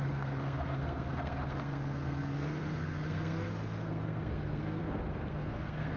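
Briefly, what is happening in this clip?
Polaris Indy XC 850 snowmobile's two-stroke twin engine running under way on the trail at a steady pitch.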